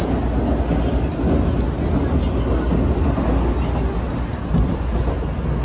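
Cabin noise inside an N700A Tokaido Shinkansen car as the train runs: a steady deep rumble with an even rushing noise over it.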